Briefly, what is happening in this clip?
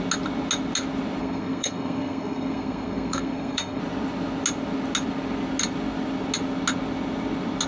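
A metal spoon clinking and tapping against ceramic bowls as egg mixture is spooned in and spread, in irregular scattered taps, over a steady low hum from an induction cooktop running.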